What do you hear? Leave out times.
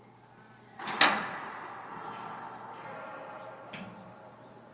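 Racquetball rally.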